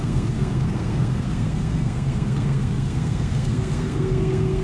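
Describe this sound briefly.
Steady low drone and hum of a ferry's engines and hull vibration, with a few faint clicks.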